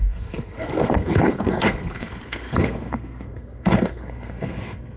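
Handling noise from a hand-held phone: about five light clicks and knocks, scattered and irregular, with faint rustling between them.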